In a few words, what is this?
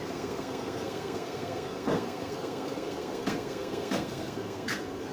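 market ambience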